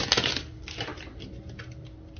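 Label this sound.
slime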